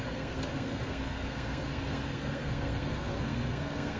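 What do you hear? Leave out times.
Steady engine and road noise from inside a moving vehicle, with a low engine hum, growing slowly louder as it drives on.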